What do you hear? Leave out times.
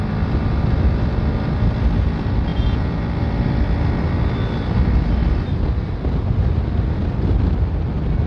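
Bajaj Pulsar NS125's single-cylinder engine running steadily while the motorcycle rides at road speed, its pitch drifting up and down slightly with the throttle. A heavy low wind rumble on the microphone runs under it.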